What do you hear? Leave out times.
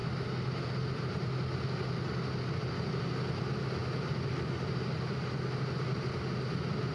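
Airliner engines at takeoff power, heard inside the cabin through the takeoff roll, lift-off and initial climb.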